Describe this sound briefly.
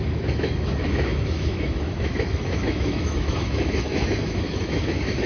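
Freight train cars (lumber-loaded flatcars, tank cars and boxcars) rolling past: a steady rumble of steel wheels on the rails.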